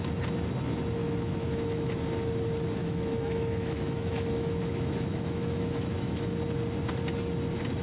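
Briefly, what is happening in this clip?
Jet airliner cabin noise in flight: the steady roar of the wing-mounted turbofan engines and rushing air.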